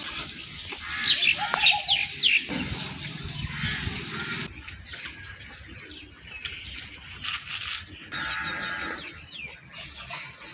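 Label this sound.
bird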